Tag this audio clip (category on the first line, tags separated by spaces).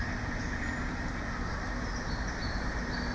Soundscapes > Nature
phenological-recording artistic-intervention field-recording nature weather-data Dendrophone alice-holt-forest soundscape sound-installation raspberry-pi modified-soundscape data-to-sound natural-soundscape